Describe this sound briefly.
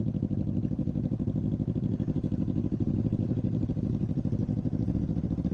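Small motorcycle engine running steadily while the bike is ridden.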